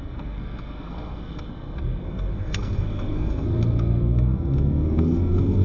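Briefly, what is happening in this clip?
Audi A3 30 TDI's 1.6-litre four-cylinder turbodiesel and road noise heard from inside the car.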